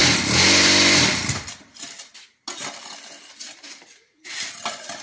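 Concrete block machine's vibrator motor running with a loud, steady buzz while the mould is compacted, cutting off about a second in. After that, scattered scraping and knocking of a metal scraper dragged over the filled mould.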